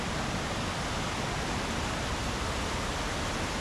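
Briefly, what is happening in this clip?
Waterfall.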